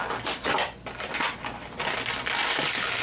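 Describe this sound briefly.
Cardboard blind box being torn open, a string of short rips and crackles.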